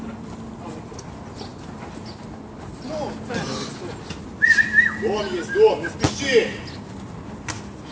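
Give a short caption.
Players shouting across an outdoor football pitch, with a few sharp thuds of the ball being kicked.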